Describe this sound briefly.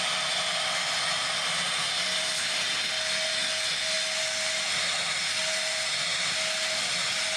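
Siemens Green Power Edition vacuum cleaner motor screaming with its suction fully blocked by a vacuum gauge: no air can get through, so the motor runs at redline rpm.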